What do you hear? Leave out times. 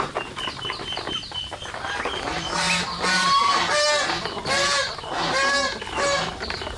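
Mixed farmyard flock of geese, ducks and chickens calling.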